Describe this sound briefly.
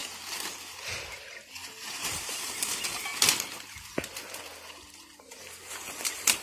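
Leaves rustling and dry twigs snapping as a person pushes into and breaks back a dense lantana thicket by hand, with a few sharp cracks.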